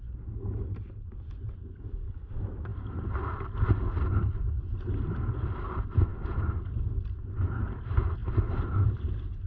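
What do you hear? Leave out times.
Kayak paddle strokes.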